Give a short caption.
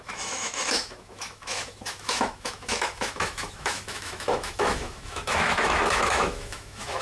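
Plastic clicks and knocks as the pump head of an Eheim Professional 3 canister filter is pressed onto the canister and locked down.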